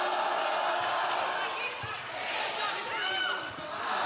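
Arena crowd noise, a steady din of many voices from the stands, with a sharp ball strike about two seconds in as the serve is hit. A brief run of high-pitched squeaks follows about a second later.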